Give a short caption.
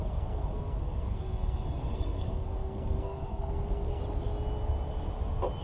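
Distant E-flite T-28 Trojan RC plane's electric motor and propeller.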